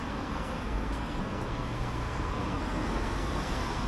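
Steady rumble of a moving vehicle or traffic, with the deep low end growing heavier about a second in.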